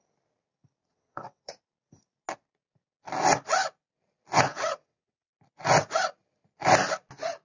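Knife slicing through an onion on a plastic cutting board: a few light cuts, then five louder slicing strokes about a second apart.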